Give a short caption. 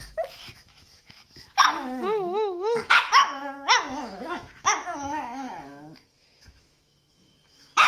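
Chihuahua barking.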